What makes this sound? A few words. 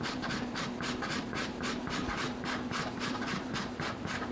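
card scraper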